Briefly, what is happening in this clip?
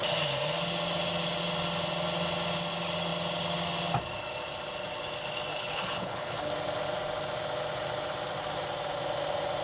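Myford ML7 lathe running under power with a steady high whine.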